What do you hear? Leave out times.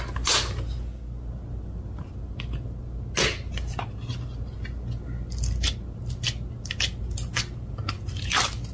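Slime mixed with mini balls being worked by hand: scattered sticky pops, clicks and crackles, with a denser stretch of crackling late on.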